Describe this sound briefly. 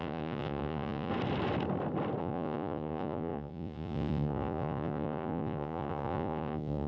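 Atlantic surf breaking and washing over a rocky shore, with strong wind buffeting the microphone throughout.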